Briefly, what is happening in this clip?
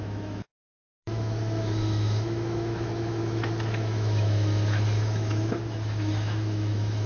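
Excavator's diesel engine and hydraulics running under load, swelling and easing as the demolition and sorting grapple works, with a few sharp knocks and clatter of brickwork breaking and falling.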